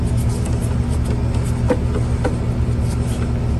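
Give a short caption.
Steady low hum, with a few sharp clicks and light metallic rattling as wire leads and a screwdriver are worked into the screw terminals of an electrical control panel.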